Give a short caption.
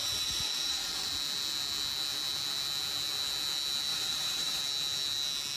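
Permanent-makeup tattoo machine pen running at the eyebrow with a steady high-pitched whine.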